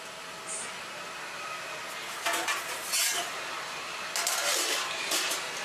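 Kitchen utensils clattering against a pot or dishes: several sharp clinks and scrapes in the second half, over a steady hiss.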